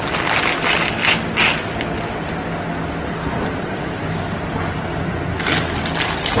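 Thin plastic packaging crinkling and crackling as a packet of glass noodles is torn open and handled, then rustling again in two short bursts near the end, over a steady low hum.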